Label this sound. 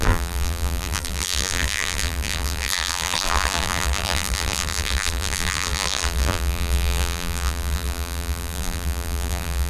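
foil wrapper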